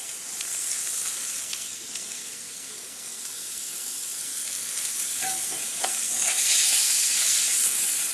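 A hamburger patty frying in oil in a cast-iron skillet makes a steady sizzle. A few short scrapes come about five and a half seconds in, and the sizzle grows louder near the end as a spatula is slid under the patty.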